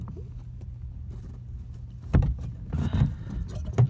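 A worn-out factory car speaker being worked loose and lifted out of its rear-deck opening: a sharp knock a little past two seconds in, then its metal frame scraping and rustling against the deck, with another click near the end. A low steady hum lies underneath.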